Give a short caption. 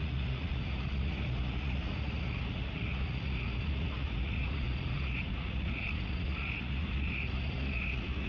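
A frog calling after rain.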